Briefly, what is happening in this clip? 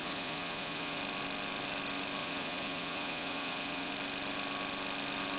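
CR-Kromrey converter, a motor-driven rotary generator, running at steady speed: an even whirring hum made of many held tones that never change in pitch or loudness.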